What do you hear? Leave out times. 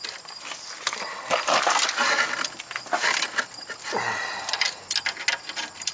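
Hand tools clinking on a car's sway bar link and strut: a combination wrench and socket knocking against the link nut and bracket in irregular metallic clicks.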